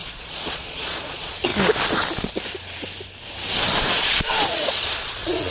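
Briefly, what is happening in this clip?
Dry fallen leaves crunching and rustling as a child jumps and tumbles into a leaf pile.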